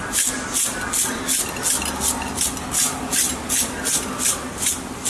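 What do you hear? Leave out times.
A spice shaker of chili flakes shaken rapidly over a plate.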